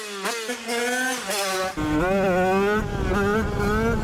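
Two-stroke HM supermoto with a TPR 76 cylinder kit and Yasuni R4 expansion-chamber exhaust, revving hard under acceleration: the pitch climbs and drops back several times, as through gear changes. The sound cuts off suddenly near the end.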